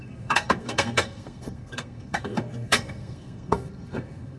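Irregular metal clicks and clinks of a hand wrench working on the adjuster nuts of a Nissan 240SX's rear camber arm during a rear camber alignment.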